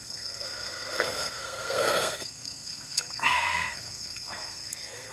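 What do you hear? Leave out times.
Insects chirring steadily in a fast, high-pitched pulsing trill.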